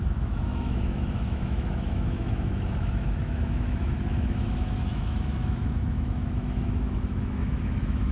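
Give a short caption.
An engine running steadily, with a low rumble of wind on the microphone.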